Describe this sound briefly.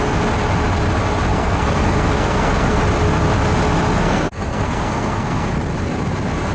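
Steady drone of a ferry's engines under way, with a low rumble of wind and rushing water.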